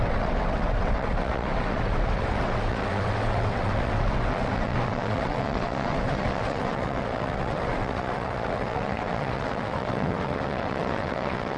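Steady rushing of the Ishikari River's flowing water.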